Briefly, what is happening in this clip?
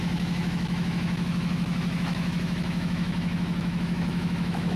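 A fishing boat's engine running at a steady idle, an unbroken low drone.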